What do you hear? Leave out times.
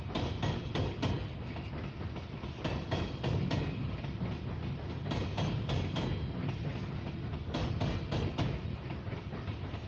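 Coal hopper cars of a long BNSF coal train rolling past on a steel girder bridge. A steady low rumble runs under repeated clusters of clicking and clattering as the wheels pass over the rail joints.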